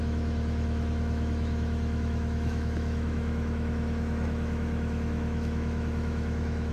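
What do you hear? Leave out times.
Caterpillar 259D3 compact track loader's diesel engine idling steadily.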